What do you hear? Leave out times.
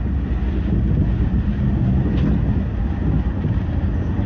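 Meitetsu commuter train running along the track, heard from inside the front of the car: a steady rumble of wheels on rail.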